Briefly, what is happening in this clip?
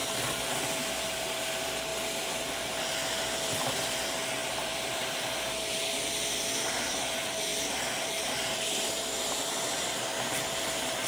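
Shark vacuum running with its crevice tool: a steady motor with a constant whine, with scattered crackles as sequins and confetti are sucked up the tool.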